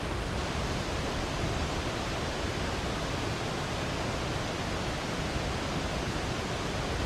Sound effects > Natural elements and explosions
250629 Albi Pontvieux Dam
Subject : Recording the dam from the old bridge "pont vieux". Date YMD : 2025 June 29 Sunday Morning (07h30-08h30) Location : Albi 81000 Tarn Occitanie France. Sennheiser MKE600 with stock windcover P48, no filter. Weather : Sunny no wind/cloud. Processing : Trimmed in Audacity. Notes : There’s “Pause Guitare” being installed. So you may hear construction work in the background. Tips : With the handheld nature of it all. You may want to add a HPF even if only 30-40hz.